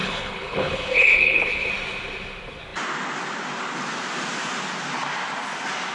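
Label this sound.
whistle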